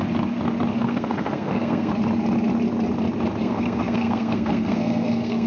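Chevy II Nova muscle car's engine rolling by at low speed, its exhaust beating out rapid, uneven pulses over a steady hum. Near the end the sound cuts off abruptly to a quieter engine idle.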